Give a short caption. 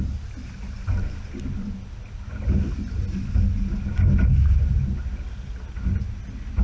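Low, uneven rumbling and buffeting aboard a small boat drifting on choppy sea.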